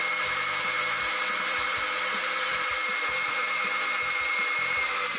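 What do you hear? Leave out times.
Electric hand mixer running steadily with a high whine, its wire beaters whisking two eggs in a glass bowl.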